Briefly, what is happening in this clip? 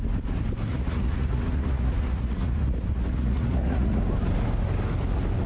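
A boat's motor running steadily under way, with wind buffeting the microphone.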